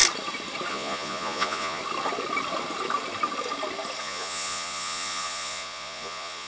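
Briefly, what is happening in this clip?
Scuba regulator breathing heard underwater: a short hiss of an inhalation.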